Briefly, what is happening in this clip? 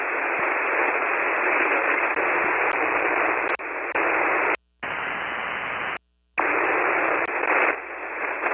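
Shortwave SSB receiver on the 40-metre band putting out steady band-noise hiss and static.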